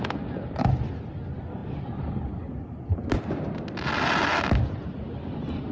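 Aerial fireworks shells bursting in sharp booms: one about a second in, one past three seconds, and one near five seconds. A hissing crackle leads into the last boom, and a brief crackle comes at the very start.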